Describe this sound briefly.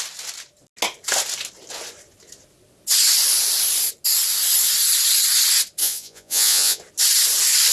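Plastic sheeting and cardboard rustling as they are handled.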